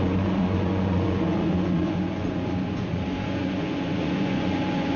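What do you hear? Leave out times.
Ship's deck crane machinery running loudly while its clamshell grab is lowered on its wire ropes into a hold of coal.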